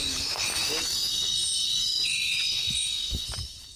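Insects chirping in a steady high-pitched outdoor night ambience, with a few faint low knocks near the end, fading out at the close.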